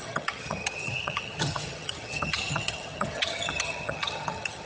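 Table tennis rally: the ball clicking sharply off the rackets and the table in quick, irregular succession, with a few short high squeaks.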